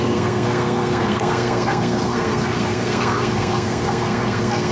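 Aquarium water circulation running steadily: a constant hum under trickling water with scattered small drips and bubbles.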